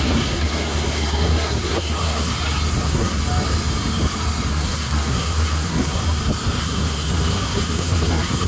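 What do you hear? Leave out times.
Long-tail boat's engine running steadily at cruising speed, a constant low drone, with wind and water rushing past the microphone.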